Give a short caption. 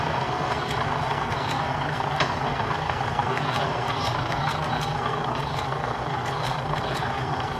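Kominato Railway diesel railcar creeping slowly through the station.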